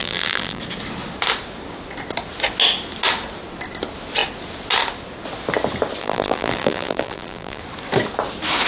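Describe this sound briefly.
Irregular sharp clicks and taps from shoemaking hand tools, lasting pliers and a small hammer working tacks into a leather upper on a shoe last, with soft handling rustle in between.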